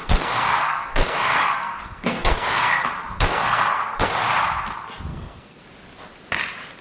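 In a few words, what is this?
pistol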